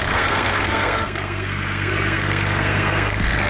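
Bobcat E35 mini excavator's diesel engine running steadily under load while its Baumalight hydraulic brush-cutter head spins and shreds small trees, a dense grinding noise over the engine hum.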